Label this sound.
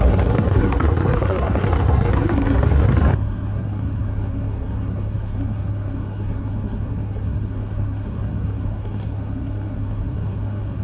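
excavator engine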